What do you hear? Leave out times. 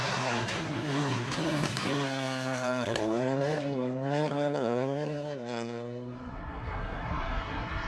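Rally cars driven flat out on a gravel and tarmac special stage, one after another. Their engines rev up and drop back again and again through gear changes as each car passes.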